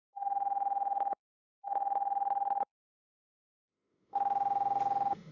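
Mobile phone ringing: a buzzy, beeping ringtone in one-second rings, two close together, then a third after a longer pause.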